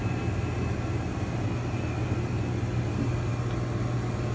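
Steady low mechanical hum of a shop's background machinery, with a faint thin high whine over it.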